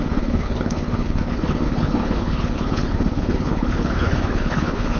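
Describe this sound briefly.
Small fishing-boat engine running steadily at a constant speed.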